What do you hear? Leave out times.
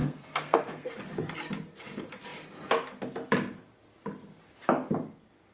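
Hard parts being handled.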